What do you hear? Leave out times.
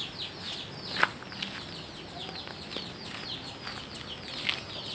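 Birds chirping in a rapid, continuous high chatter, with scattered lower clucking calls of chickens.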